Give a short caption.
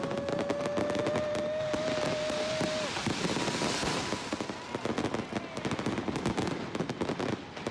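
A dense fireworks barrage: rapid, overlapping bangs and crackling with no break, loud and close.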